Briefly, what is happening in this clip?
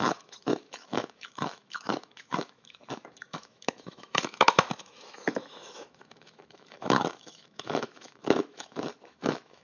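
Bites of a heart-shaped block of ice with pomegranate seeds frozen in it, crunched and chewed close to the mouth.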